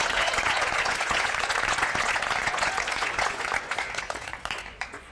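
A small crowd applauding with hand claps, dying away about four and a half seconds in.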